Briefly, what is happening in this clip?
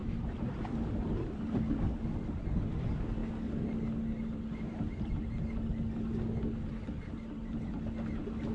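Outboard motor idling with a steady hum, under wind noise on the microphone and the wash of the sea.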